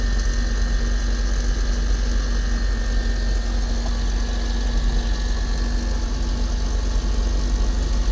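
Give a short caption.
Car alternator converted into a delta-wound permanent-magnet brushless motor, spinning up to a few thousand RPM on its speed controller.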